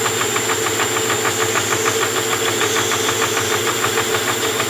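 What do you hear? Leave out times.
Milling machine spindle running steadily, turning a 5/16-inch reamer as it cuts a hole through an aluminum part.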